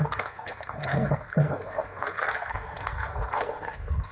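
Fish trapped in a net at the pond's edge thrashing in shallow water, with irregular splashes and slaps as they struggle to escape.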